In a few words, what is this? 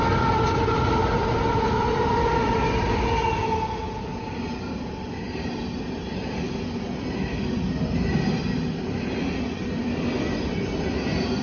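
freight train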